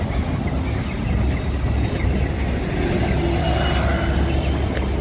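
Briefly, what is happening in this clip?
City street traffic: cars and buses running and passing, with a steady low rumble and wind on the microphone.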